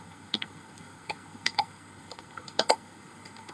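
Computer keyboard typing: about a dozen faint, irregular key clicks as a CSS selector is typed.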